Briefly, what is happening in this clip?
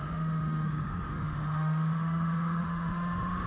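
Motorcycle engine running on the move, its pitch climbing and falling again and again with the throttle, with a few sudden steps in pitch where it changes gear.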